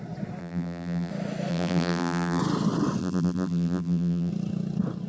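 A motor vehicle passing by, its engine hum and road noise swelling to a peak about two seconds in and then slowly fading. A single sharp click near the end.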